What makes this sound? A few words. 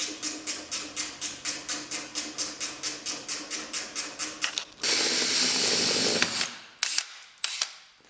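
ratchet wrench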